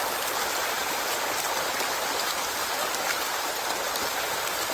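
Hundreds of farmed pond fish thrashing and splashing at the water's surface in a feeding frenzy on thrown feed: a steady, dense splashing.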